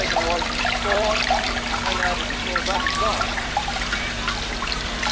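Water running from a kitchen tap into a pot in the sink, trickling and bubbling, with a few small clicks.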